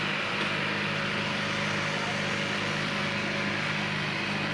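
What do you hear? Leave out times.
Industrial single-needle sewing machine running steadily.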